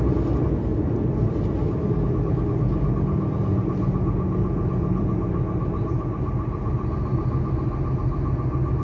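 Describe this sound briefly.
Vehicle engine and road rumble heard from inside the cab while driving, steady throughout.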